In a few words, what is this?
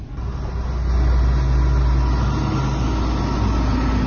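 freight train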